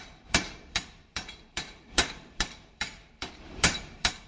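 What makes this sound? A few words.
power hammer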